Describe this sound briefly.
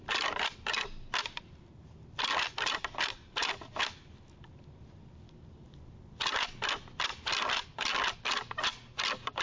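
A pair of deer antlers rattled together in four bouts of rapid clacking, the last two longer, with short pauses between. This is antler rattling, a call that mimics two bucks fighting to draw deer in.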